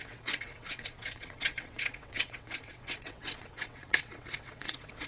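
Handheld bottle-top pepper grinder being twisted over a pot, a steady run of short dry grinding strokes, about four a second.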